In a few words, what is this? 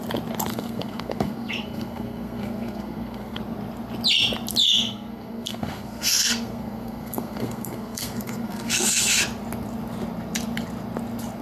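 parrot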